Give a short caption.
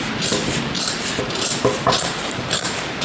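Scissors cutting through felt: a quiet run of short, irregular snips. Before it, a little soft handling of the felt.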